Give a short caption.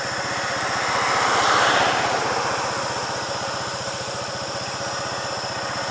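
A vehicle engine idling steadily.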